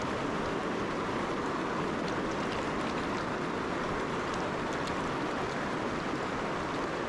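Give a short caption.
Fast river current rushing steadily over rocks and riffles: a continuous wash of water noise.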